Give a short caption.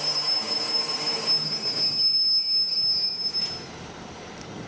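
Container wagons of a freight train rolling past at close range, wheels on the rails with a thin, high, steady squeal.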